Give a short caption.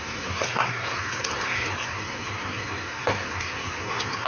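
Soaked rice tipped from a steel bowl into a pot of boiling water, over a steady bubbling hiss. About five sharp metal clinks, one each time the spoon or bowl knocks against the pot, the first of them the loudest.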